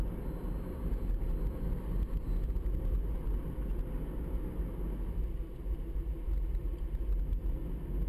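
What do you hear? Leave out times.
Honda CR-Z hybrid driving at steady speed, heard from inside the cabin: a continuous low rumble of road and tyre noise with a steady engine hum underneath.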